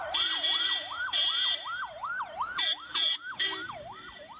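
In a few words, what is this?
siren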